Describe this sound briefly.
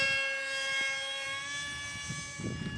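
Motor of a handmade RC Su-37 model jet whining at high throttle just after hand launch.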